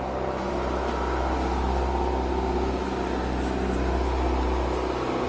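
Steady low mechanical rumble with an even hum underneath, and no bird calls; it cuts off suddenly near the end.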